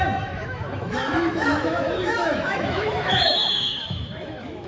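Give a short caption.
Basketball dribbled on a hardwood gym floor under overlapping shouts and chatter from players and onlookers, echoing in a large hall.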